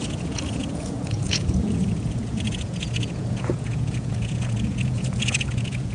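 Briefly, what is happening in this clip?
Female velvet ant (Mutillidae) squeaking.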